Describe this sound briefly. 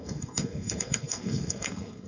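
Split firewood burning in an open hearth, crackling with irregular sharp pops and snaps, some in dense clusters and some single.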